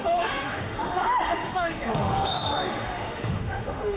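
A basketball thudding on a wooden sports-hall floor during play, a couple of dull bounces, with players and spectators shouting, all echoing in the large hall.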